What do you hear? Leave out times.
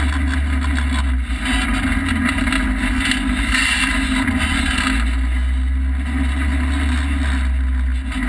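2013 Polaris RZR side-by-side running steadily at speed over sand: loud, continuous engine and driving noise from the open cab.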